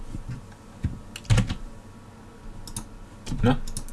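Scattered clicks from a computer keyboard and mouse as software is being operated, the loudest about one and a half seconds in.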